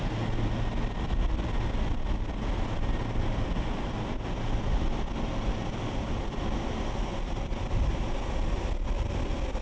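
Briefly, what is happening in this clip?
Kawasaki M9 electric multiple-unit train moving through the station.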